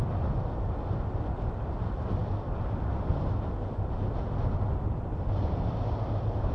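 Low, steady rumble of a twin-engine widebody jet airliner landing, with wind buffeting the microphone.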